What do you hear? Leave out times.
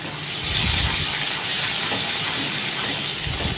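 Curry-leaf paste and onion-tomato masala sizzling as they fry in oil in a nonstick kadai, stirred with a wooden spatula.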